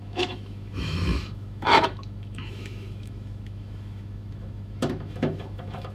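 Hand-tool handling at a desk: a few light clicks and a short scrape, then one sharp clack about one and a half seconds in, and scattered small ticks near the end, as a screwdriver and small metal parts are picked up and handled. A steady low hum runs underneath.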